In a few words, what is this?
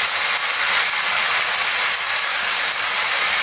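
frying meat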